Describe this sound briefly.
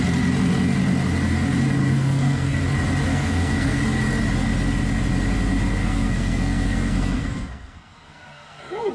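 A car engine running at a steady, unchanging pitch, loud and continuous.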